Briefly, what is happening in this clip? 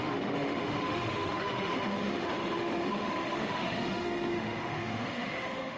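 Queensland Rail electric multiple-unit train pulling out along the platform.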